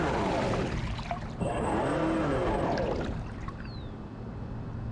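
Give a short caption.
Radio-controlled model boat's motor throttling up in five sudden bursts, its whine rising and falling in pitch with each burst, with quieter stretches of water and wind noise between them.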